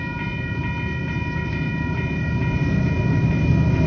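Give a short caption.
Level-crossing alarm bells ringing steadily while a KiwiRail container freight train approaches, growing louder.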